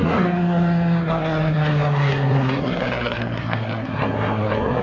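Single-engine propeller fighter flying past overhead, its piston engine note falling steadily in pitch as it goes by.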